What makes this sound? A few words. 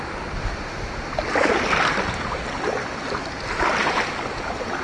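kayak paddle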